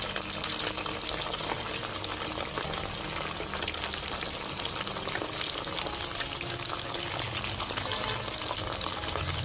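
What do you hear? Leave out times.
Hot oil sizzling and crackling steadily around pieces of rice-and-milk dough deep-frying in a kadai.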